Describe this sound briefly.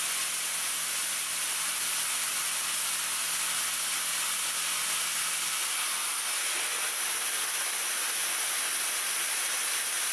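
Machining centre cutting a V-groove in a metal block with a NACHI starting drill: a steady, even hiss of the spinning tool and cut, with no rhythm.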